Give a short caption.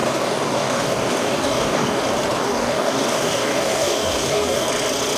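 Bench drill press running, its bit drilling out the handle pins of an old carbon-steel chef's knife.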